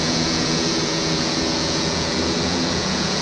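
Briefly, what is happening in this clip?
Twin-engine turboprop plane's engines and propellers running as it taxis and turns on the runway to line up for takeoff.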